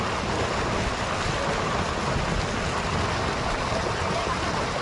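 Steady rushing and splashing of water, an even noise with no breaks, with faint voices underneath.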